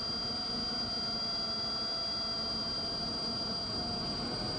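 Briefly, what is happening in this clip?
Emax Nighthawk 280 FPV quadcopter's brushless motors and propellers whining in flight, heard through the onboard camera, the pitch drifting slowly up and down, over a rush of wind and a constant high-pitched tone.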